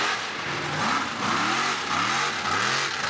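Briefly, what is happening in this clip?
Mud-bog buggy's engine revving hard, its pitch rising and falling over and over as the driver works the throttle through the mud pit, under a broad rushing noise.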